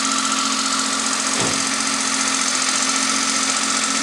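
Maruti Alto's three-cylinder petrol engine idling steadily after its oil change, heard from beneath the car, with one soft bump about one and a half seconds in.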